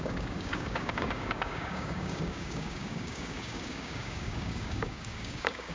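Rolling thunder rumbling steadily under falling rain, with scattered sharp ticks and crackles through it.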